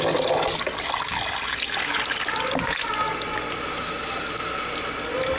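Kitchen tap running, its stream splashing into a plastic bowl of water in a stainless steel sink, where a vacuum-packed block of ground meat is being thawed. A couple of sharp clicks come near the middle.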